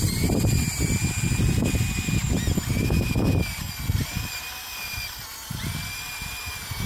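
Electric drive motors and gearboxes of a radio-controlled Bruder Cat D5 model bulldozer whining as it crawls on its tracks and pushes dirt, the whine stopping briefly a couple of times. Irregular low rumbling, likely wind on the microphone, is loudest in the first half and dies down about four seconds in.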